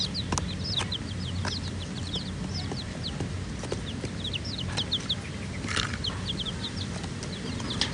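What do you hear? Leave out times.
A brood of newly hatched chicken chicks peeping nonstop: many short, high, falling peeps overlapping in a rapid stream, over a faint steady low hum.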